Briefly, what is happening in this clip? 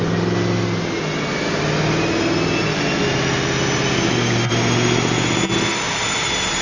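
Mercedes-Benz C63 AMG's 6.2-litre V8, tuned, running hard on a chassis dynamometer.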